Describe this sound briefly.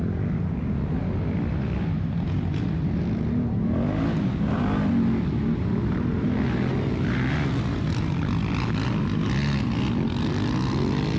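Racing quad (ATV) engines running hard, their pitch rising and falling over and over as the throttle opens and closes.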